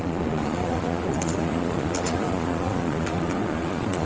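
Steady outdoor background noise with faint, distant voices and a few light clicks.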